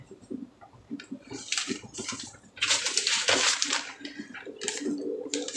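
Raw yeast donut dough going into hot frying oil: a burst of sizzling about two and a half seconds in, lasting about a second, with shorter sizzles before and after.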